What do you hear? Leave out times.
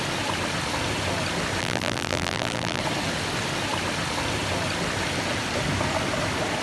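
Wastewater pouring steadily over the glass-fibre (GRP) spillway of an Anaconda FRL-200 dissolved air flotation unit, a constant splashing rush of water.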